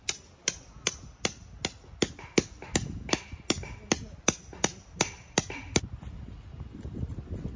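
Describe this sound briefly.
Hammer driving tent pegs into gravel ground.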